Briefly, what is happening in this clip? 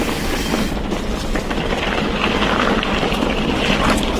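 Mountain bike rolling over a rough, overgrown forest singletrack: a steady rumble from the tyres with the bike rattling over the bumps, and wind on the microphone.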